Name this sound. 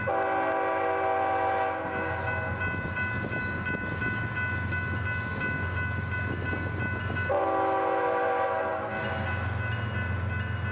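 train horn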